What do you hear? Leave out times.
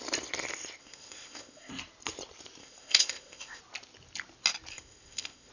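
Eating sounds at a table: metal spoons clicking and scraping against ceramic bowls and plates in short sharp ticks.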